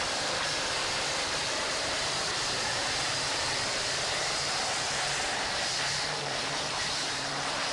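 John Deere farm tractor's diesel engine running flat out under heavy load as it drags a pulling sled, a loud, steady roar.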